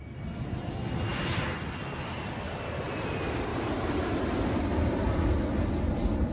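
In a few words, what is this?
airplane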